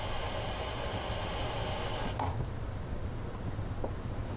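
Thetford Aqua-Magic Residence RV toilet flushing: water hisses through the flush valve into the bowl while the pedal is held, then cuts off with a sharp click a little over two seconds in as the pedal is released. A low steady hum continues underneath.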